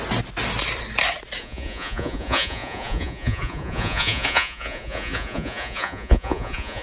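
A chimpanzee biting and chewing into the rind of a small whole watermelon, with a few sharp wet crunches spread through, the loudest about a second in.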